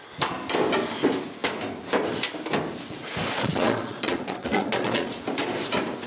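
Sheet-steel floor panel clanking and rattling in a quick, irregular run of knocks as it is pushed and worked by hand into place against the car's inner rocker.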